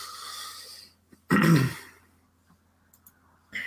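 A man breathes out in a soft sigh into a close microphone, then clears his throat once, briefly, about one and a half seconds in.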